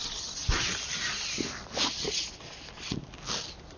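Match fishing pole being handled and broken down: a hissing slide with a low thump about a second in, then a series of light knocks and clicks as the pole sections are pulled apart.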